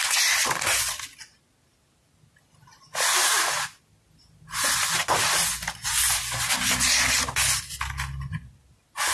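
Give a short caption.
Pages of a glossy photobook being turned and handled, the paper rustling in several bursts with short pauses between.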